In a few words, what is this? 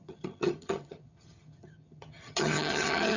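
mixer grinder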